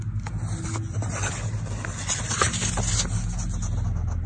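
A paperback book's page being turned: soft paper rustling with a few light clicks, over a low steady hum.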